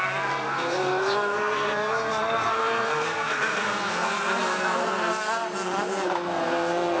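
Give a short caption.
Several small-engined touring cars of up to 1600 cc racing on a dirt autocross track, their engines revving up and down through the corners with several engine notes overlapping.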